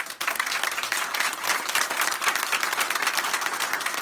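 A crowd applauding: many hands clapping together, starting all at once.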